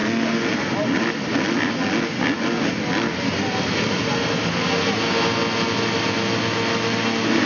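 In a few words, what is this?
motocross bikes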